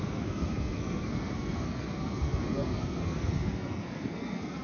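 Wind buffeting the microphone over the wash of sea surf: a steady, low rumbling noise that eases slightly near the end.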